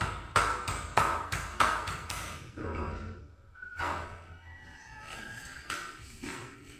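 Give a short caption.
Plastic electrical moulding being pressed and snapped into place by hand.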